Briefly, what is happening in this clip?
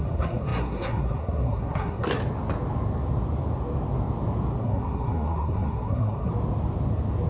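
Steady low rumble of outdoor background noise.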